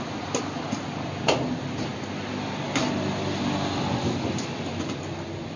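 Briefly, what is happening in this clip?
Automatic paint mixing machine running with a pail of wall paint clamped inside, a steady mechanical hum with occasional knocks.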